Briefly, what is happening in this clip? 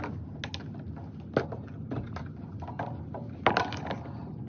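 Plastic tempera paint-cake trays being lifted, swapped and set down on a table: an irregular string of light clicks and knocks.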